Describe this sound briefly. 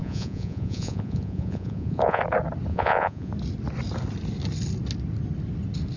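Small plastic toy cars handled on gravel, with faint clicks and scrapes over a steady low rumble.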